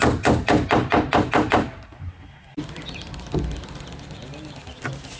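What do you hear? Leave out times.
Hammer driving nails into a wooden roof beam.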